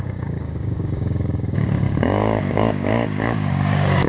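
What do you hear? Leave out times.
Sport quad ATV engine revving up and down several times as it is ridden along a dirt trail.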